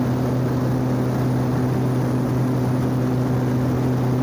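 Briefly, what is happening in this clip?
Steady drone of a small propeller plane's engine and propeller, heard inside the cabin in level cruise, with a constant low hum and rushing air noise that never changes.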